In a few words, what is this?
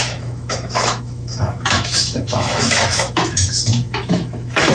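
handling noise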